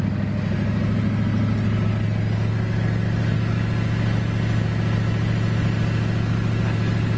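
A Ford Mustang's engine idling steadily through a jerry-rigged exhaust whose catalytic converters have been cut out, heard from underneath the car with a strong, even low hum.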